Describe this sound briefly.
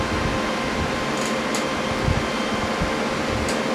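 Small electric fan running steadily: an even whir with a faint constant hum, with a few faint ticks.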